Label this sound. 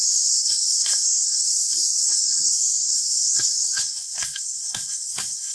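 insects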